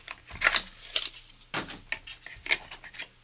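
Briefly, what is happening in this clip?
Hands opening and handling a 2022 Leaf Trinity Football card box.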